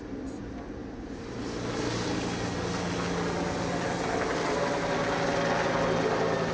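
Helicopter flying close by: its rotor and turbine noise, with a high steady whine, grows louder about one and a half seconds in and cuts off abruptly near the end.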